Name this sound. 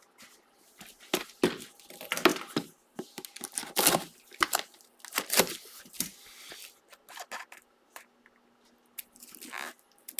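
shrink wrap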